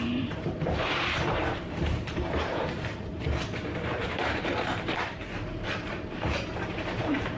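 Cardboard shipping box of a YouTube Silver Play Button being cut open and handled: a scraping, tearing noise about half a second in, then scattered knocks and rustles as the box is lifted and tipped on the table.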